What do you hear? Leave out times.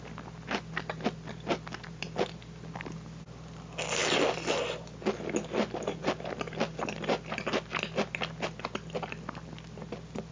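Close-miked eating: crunchy bites into breaded crab cream croquettes.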